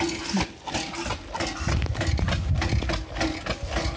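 Homemade steam bicycle's steam engine chuffing in a quick, even rhythm, several puffs a second, as it gets running and starts to drive the bike, with a low rumble joining in about halfway.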